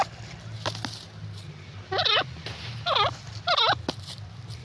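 Grey francolin giving short, quavering calls close by, four of them in about four seconds. Two sharp clicks fall between the calls.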